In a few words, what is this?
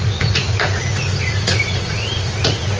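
plastic clips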